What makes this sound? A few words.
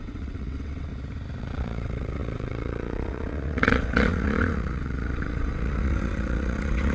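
motorcycle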